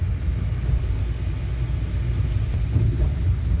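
Steady low rumble of a car driving along a road, heard from inside the cabin.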